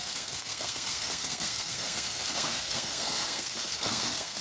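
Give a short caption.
A 60 g ground firework fountain with red fish, titanium flower and red strobe effects burning: a loud steady hiss of the spark jet.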